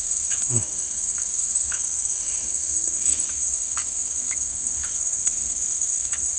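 Steady, high-pitched chorus of insects, with a few faint short ticks scattered through it.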